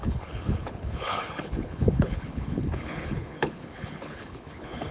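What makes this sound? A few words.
breathing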